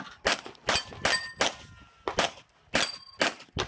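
A rapid string of 9 mm pistol shots from a Glock 34, about two a second. Several are followed by the short ringing clang of steel targets being hit.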